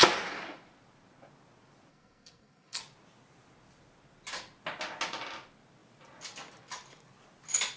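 A single CZ 457 .22 LR bolt-action rifle shot, sudden and loud, ringing out over about a second. It is followed by a series of short metallic clicks and clinks of the bolt being worked.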